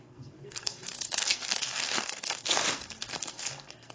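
Foil trading card pack wrapper being torn open and crinkled by hand: a dense run of crackling that starts about a second in and stops just before the end.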